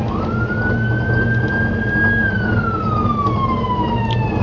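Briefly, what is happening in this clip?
Emergency-vehicle siren heard from inside a Volvo Olympian bus.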